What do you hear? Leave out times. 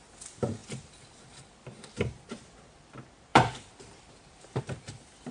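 Plastic interior trim panel in a Peugeot 406 Estate's boot being prised off by hand: irregular sharp clicks, snaps and knocks as the panel comes off its clips and is handled.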